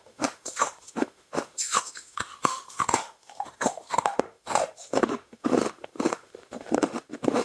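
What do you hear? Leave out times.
A person biting and chewing hard ice.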